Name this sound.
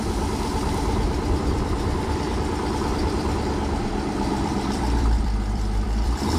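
car engine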